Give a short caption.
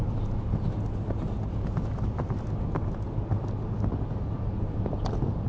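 Hoofbeats of a horse cantering on a sand arena, with scattered sharp knocks over a steady low rumble.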